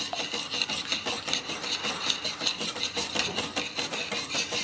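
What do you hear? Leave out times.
Metal slotted spoon scraping and stirring melting sugar syrup around a kadhai, crushing the sugar lumps as the syrup forms.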